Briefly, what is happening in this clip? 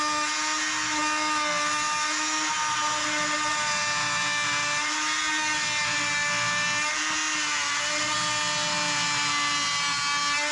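Corded oscillating multi-tool with a sharp plunge blade cutting vertical depth cuts into a wooden hull plank.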